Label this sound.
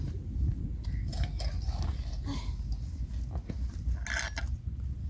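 rustling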